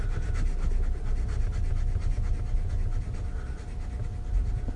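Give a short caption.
PenBBS 355 fountain pen with a broad Nemosine nib scratching faintly on notebook paper as it fills in an ink swatch.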